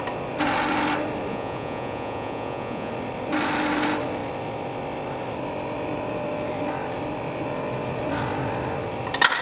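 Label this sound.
workshop hum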